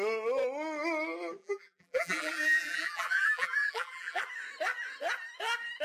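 Laughter: first a loud wavering, wobbling laugh for about a second and a half, then after a brief pause a long run of quick, rising giggles.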